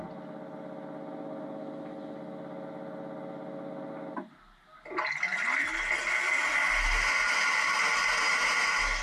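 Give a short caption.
Water spraying inside a Siemens dishwasher tub.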